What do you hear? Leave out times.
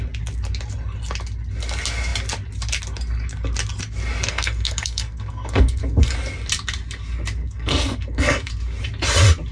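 Candy wrapper crinkling and tearing in many short, irregular crackles as a chewy taffy candy is peeled off its paper.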